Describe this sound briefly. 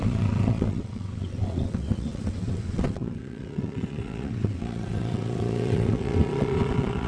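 2007 Kawasaki Ninja 650R's parallel-twin engine running through a Leo Vince SBK slip-on exhaust as the bike is ridden, the engine note rising and falling repeatedly as it revs up and eases off.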